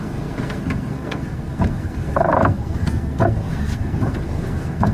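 Honda 30 four-stroke outboard motor running steadily at low throttle as the boat gets under way, not yet at cruising revs. A few light knocks and one brief rasp about halfway through.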